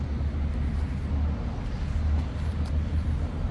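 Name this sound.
traffic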